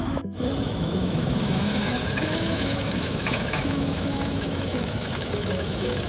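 Raw hamburger patty sizzling in a hot skillet on a small gas camp stove. The sizzle starts about half a second in and then holds steady as a dense hiss.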